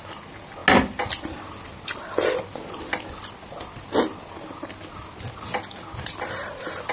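A sharp knock about half a second in, like a steel bowl set down on a table, then fingers mixing rice and curry on a banana leaf: soft squelching and rustling with a few small clicks.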